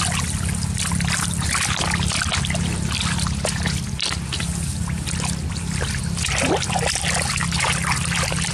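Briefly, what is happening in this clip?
Shallow muddy water and wet mud being worked by hand and trodden through: irregular splashing, sloshing and squelching throughout, over a steady low hum.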